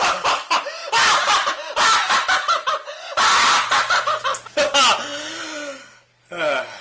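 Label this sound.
laughter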